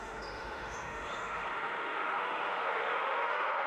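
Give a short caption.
Twin-engine jet airliner passing low overhead on final approach.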